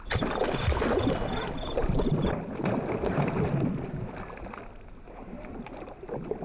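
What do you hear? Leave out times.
Water splashing at a pond's surface as a small largemouth bass strikes a topwater lure and thrashes.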